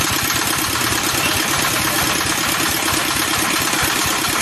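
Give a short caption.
Small engine running steadily, driving a belt-driven sugarcane crusher whose steel rollers squeeze the cane.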